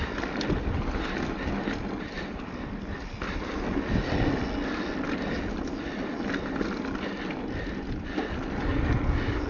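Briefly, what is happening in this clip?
Mountain bike rolling along a dirt singletrack: knobby tyres on packed dirt and the bike rattling over the trail surface, with wind buffeting the action-camera microphone in a low rumble that comes and goes.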